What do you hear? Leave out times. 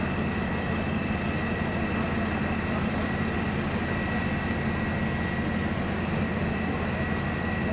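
Fire engine diesel engines running steadily at pumping speed to drive the hose and aerial-platform water jets: a constant low drone with a thin, steady high whine over it.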